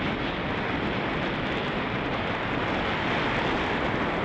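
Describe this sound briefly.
Wind rushing over the microphone of a bicycle's handlebar-mounted camera while riding fast, a steady loud rush.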